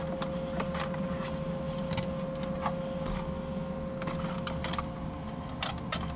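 Scattered light clicks and rustles of plastic wiring-harness connectors and loose wires being handled, over a faint steady hum.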